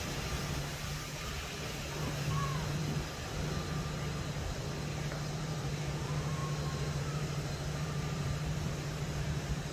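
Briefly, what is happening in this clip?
Steady low machine hum over an even rushing background noise, with a few faint short whistling glides.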